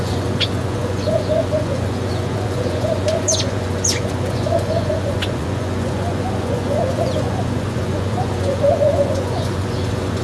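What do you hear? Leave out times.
House sparrows give short, scattered chirps while Eurasian collared doves coo low and repeatedly, over a steady low hum.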